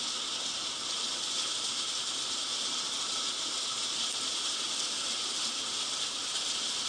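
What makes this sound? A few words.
stream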